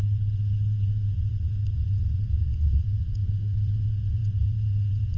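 Steady low hum and rumble picked up underwater, typical of a pond's pump and filtration running, with a few faint ticks over it.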